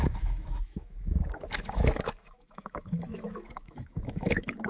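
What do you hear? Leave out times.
Sea water splashing and sloshing around a diver's camera at the surface, with several irregular loud slaps and knocks.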